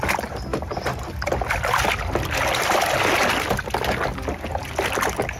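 Hands scrubbing and squeezing a furry plush toy in a basin of soapy water: continuous irregular sloshing and splashing.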